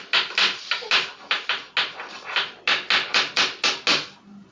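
A pen banged repeatedly on a glass-topped table: about fifteen sharp taps in quick, uneven succession, stopping shortly before the end.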